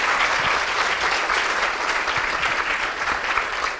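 Audience applauding in a lecture hall, steady clapping from many hands that begins to fade near the end.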